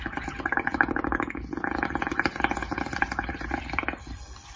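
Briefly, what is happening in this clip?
Blowing through a drinking straw into a bowl of dish soap, water and paint.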